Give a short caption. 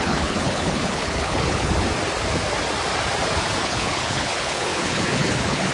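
Steady rushing of water spilling at a canal lock, an even hiss with no breaks.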